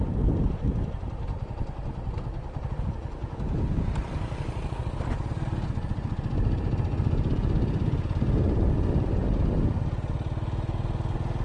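Motorcycle being ridden, its engine running under a low wind rumble on the microphone. The sound swells and eases every few seconds.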